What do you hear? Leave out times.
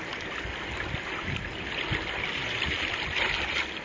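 Steady sound of running, bubbling water, a continuous rushing hiss that swells and eases slightly.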